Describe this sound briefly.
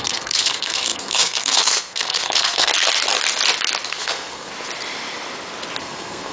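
A foil Bowman baseball-card pack being torn open and crinkled by hand.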